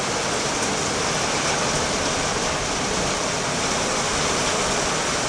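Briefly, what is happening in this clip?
Torrential rain pouring steadily, a dense, even hiss of falling water with no let-up.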